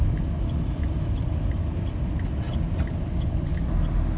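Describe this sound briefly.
Car driving on a snow-covered road, heard from inside the cabin: a steady low rumble of engine and tyres.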